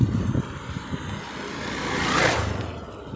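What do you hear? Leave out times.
A road vehicle passes close by.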